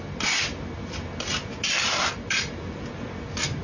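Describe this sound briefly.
Metal putty knife scraping and rubbing across a terrazzo floor as it mixes white wall-putty powder, in a dozen or so short, irregular strokes.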